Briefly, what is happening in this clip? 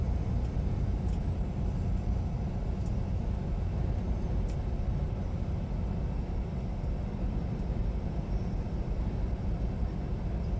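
Semi-truck driving at steady speed: an even, unbroken low rumble of engine and road noise.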